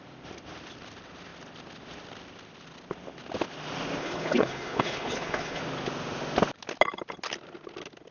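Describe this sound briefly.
Handling of CV-joint parts and scattered clicks.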